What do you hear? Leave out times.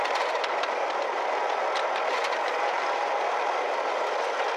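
Ride-on miniature railway train running along its narrow track, heard from on board: a steady rattling, scraping rolling noise of the wheels on the rails, with now and then a sharper click.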